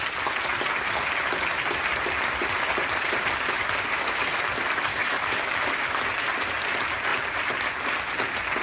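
Sustained applause from a large audience, dense and steady throughout.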